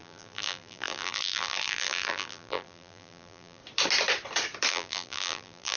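Small toy packet wrapper crinkling and crackling as it is pulled and twisted in a struggle to tear it open. The crackles come in two runs of rapid clicks, with a pause of about a second between them.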